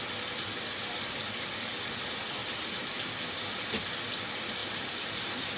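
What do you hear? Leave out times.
Kitchen tap running steadily into the sink, with a few short clinks and knocks of kitchenware now and then.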